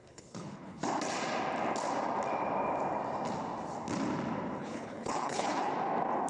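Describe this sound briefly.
Racquetball rally.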